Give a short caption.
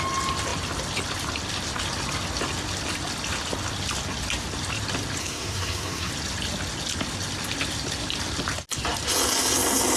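A person slurping instant noodles loudly in three bursts.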